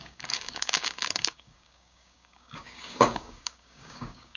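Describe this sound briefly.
A plastic bag of jelly beans crinkling in two bursts of crackling, while a soft jelly bean is chewed.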